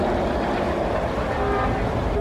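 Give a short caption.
Horn of an approaching train's locomotive sounding as a chord of several steady notes.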